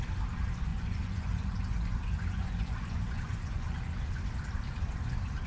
Oakwood Cemetery, Austin, TX, USA - Cemetery Irrigation Duct 2
Recorded with a pair of DPA 4060s and a Marantz PMD661
1 November 2015